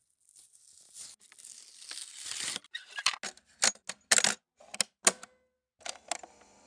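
Audio-cassette tape player being loaded and started. A rustling sound builds for about three seconds and cuts off, then a run of sharp plastic clicks as the cassette is handled and put in. Near the end the play key clunks down and the player's motor starts a low, steady hum as the tape runs.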